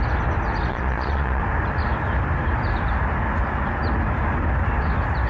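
Outdoor ambience: small birds chirping over and over above a steady low rumbling noise.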